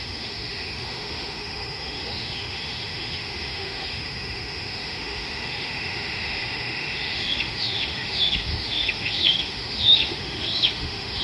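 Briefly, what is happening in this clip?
Steady, high-pitched insect chorus, with birds calling in short, sharp chirps over it.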